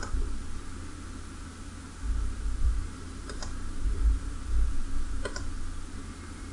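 Computer mouse button clicks: a quick double click near the start, then single clicks about halfway through and near the end. Low rumbling bumps come between them.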